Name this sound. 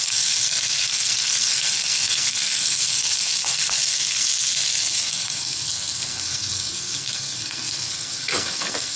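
frying food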